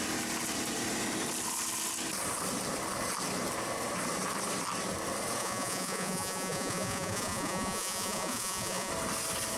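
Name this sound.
power tool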